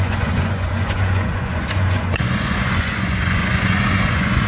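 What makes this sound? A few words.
tractor engine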